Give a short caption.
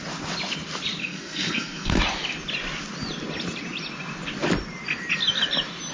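Small birds chirping and calling in short, repeated notes over a steady background hiss, with a few sharp knocks.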